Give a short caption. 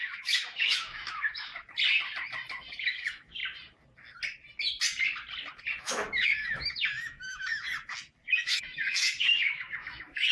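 Budgerigars chattering without a break, a fast, warbling mix of squawks and chirps with only brief pauses. This is the excited calling of budgies in breeding condition.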